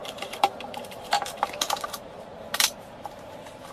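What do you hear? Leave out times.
Sharp clicks and knocks of small hard plastic and metal parts being handled and fitted together.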